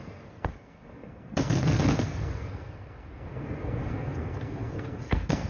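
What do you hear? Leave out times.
Aerial firework shells from a La Tirrena Fireworks display bursting in quick succession.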